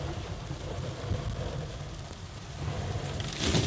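Hail and slush pelting a car's roof and windshield, heard inside the cabin as a dense, steady drumming over low road rumble. Near the end a wiper sweeps across the icy windshield with a louder swish.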